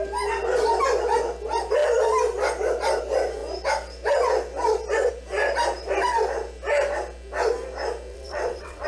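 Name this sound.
dog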